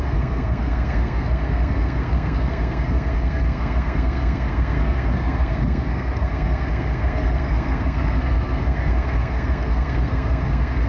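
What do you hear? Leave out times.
GE ES44AC diesel-electric locomotive idling with a steady deep rumble from its GEVO-12 four-stroke V12 diesel engine.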